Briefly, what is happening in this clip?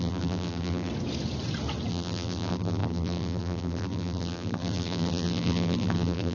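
Water from a hose spraying and splashing into the open compartment of a Trane packaged rooftop air-conditioning unit as it is washed out, a steady hiss and spatter over low wind rumble on the microphone.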